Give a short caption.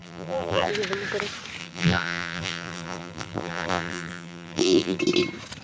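Short, scattered bursts of a person's voice, with a few light clicks and knocks between them.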